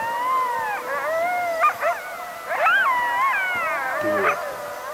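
Coyotes howling together, several wavering voices overlapping and gliding up and down in pitch.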